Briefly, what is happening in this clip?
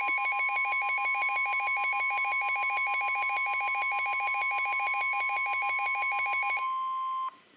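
NOAA Weather Radio emergency alert. The last burst of the shrill warbling SAME data header ends.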